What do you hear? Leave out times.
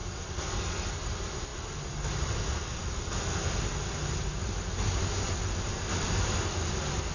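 Honeybees buzzing steadily around an open hive.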